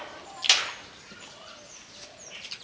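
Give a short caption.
Close-up mouth sounds of people eating biryani by hand: scattered wet lip smacks and clicks.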